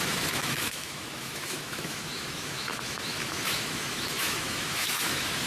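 Footsteps on dry leaf litter at a walking pace, spaced strokes over a steady outdoor hiss, with a few short high chirps about two and a half seconds in.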